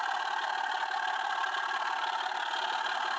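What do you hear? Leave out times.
Model railway train running steadily along the track, a continuous whirring and rolling of its electric motor and wheels on the rails, heard from on board.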